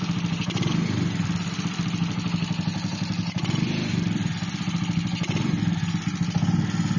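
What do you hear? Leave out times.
A small motorcycle's single-cylinder carburetted engine running steadily at a low idle through an aftermarket exhaust. The idle has just been set on the Mikuni carburettor's idle-speed and air screws, and the speaker judges this setting the best.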